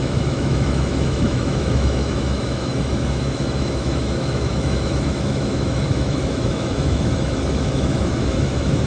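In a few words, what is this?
air conditioner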